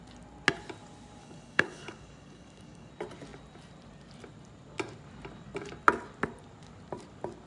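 A spoon stirring mushroom curry in a metal pan, scraping and knocking on the pan with irregular sharp clicks, over a faint sizzle of the cooking gravy.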